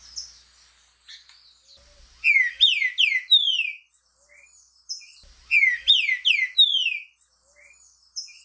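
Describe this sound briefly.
Green-winged saltator (trinca-ferro) singing.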